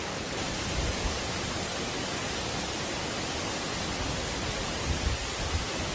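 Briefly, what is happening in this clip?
Shallow river flowing over stones, a steady rushing hiss, with low gusts of wind buffeting the microphone now and then.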